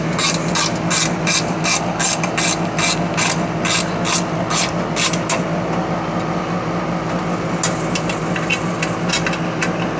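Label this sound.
ratchet wrench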